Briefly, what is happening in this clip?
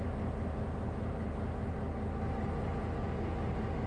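Henschel-built Class M6 diesel locomotive's engine running steadily close by, a loud, even drone with a strong low hum.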